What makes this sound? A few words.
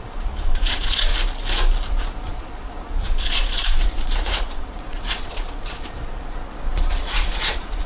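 foil wrapper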